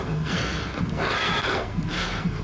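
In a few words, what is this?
breathing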